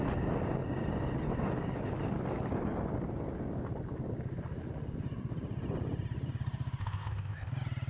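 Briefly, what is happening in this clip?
Motorcycle engine running steadily while riding, heard from the rider's seat, with wind and road noise on the microphone.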